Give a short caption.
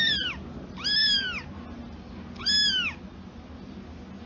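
A young kitten meowing over and over.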